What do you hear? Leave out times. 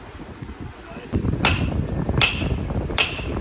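Hand hammer forging a red-hot knife blade of gun-barrel steel on a railway-rail anvil.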